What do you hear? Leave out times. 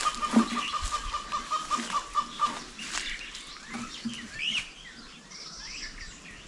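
Chickens clucking and other birds calling.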